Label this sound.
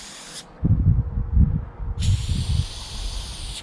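spray can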